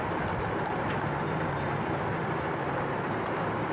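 Steady background rumble with a low hum, and a few faint clicks and scrapes of a screwdriver turning the screw on a sewing machine's metal rotary hook.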